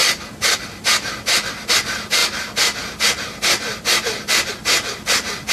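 A man's rapid, forceful exhales through the nose in a pranayama breathing exercise, a little over two a second, evenly paced, each a short sharp puff of air.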